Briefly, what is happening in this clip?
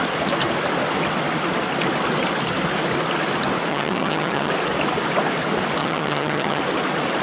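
Shallow rocky stream flowing steadily over and between boulders: an even, soft rush of running water.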